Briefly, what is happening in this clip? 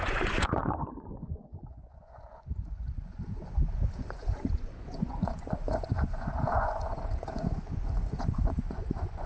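Underwater sound from a submerged camera: a muffled low rumble of moving water with many small clicks and clatters of river gravel being fanned by hand across the bed.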